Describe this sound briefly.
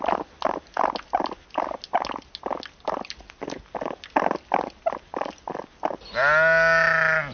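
A sequence of animal calls.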